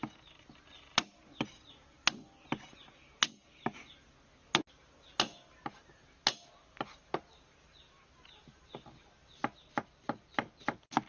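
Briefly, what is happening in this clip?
Water sloshing and splashing in a stainless steel bowl as herbs and aromatics are washed.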